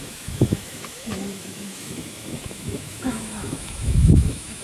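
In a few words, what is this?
steam hiss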